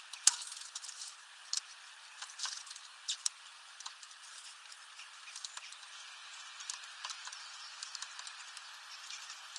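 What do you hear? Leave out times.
Great tits pecking at sunflower seeds on a feeder tray: irregular sharp taps and clicks of beaks and feet, some in quick runs, over a faint steady hiss.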